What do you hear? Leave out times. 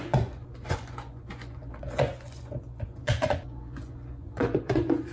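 Kitchen handling sounds: a series of separate knocks and clunks as containers and a food processor's plastic jar and lid are picked up, set down and fitted together.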